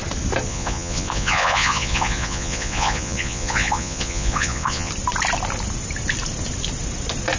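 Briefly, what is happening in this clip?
Raw lamb meat being washed by hand in a plastic basin of water: intermittent sloshing, splashing and dripping as the pieces are swished, squeezed and lifted out.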